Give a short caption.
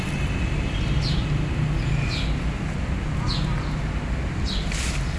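Small birds chirping.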